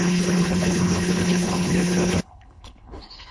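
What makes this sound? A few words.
cream separator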